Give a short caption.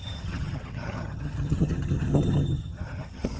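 Mountain bike rolling fast down a rough, muddy trail: the frame and chain rattling and knocking over the bumps, with tyre rumble.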